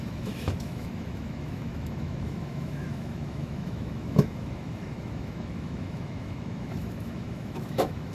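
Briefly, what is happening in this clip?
Hands working wires and spade connectors onto the terminals of an air conditioner's capacitors while fitting a hard-start capacitor. The metal connectors and parts give scattered sharp clicks and small metallic clatters.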